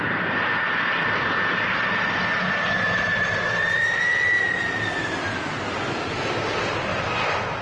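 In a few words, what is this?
jet airliner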